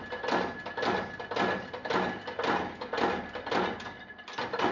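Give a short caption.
Power press stamping external circlips out of steel strip.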